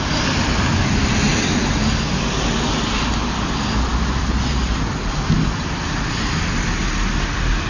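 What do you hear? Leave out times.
Road traffic.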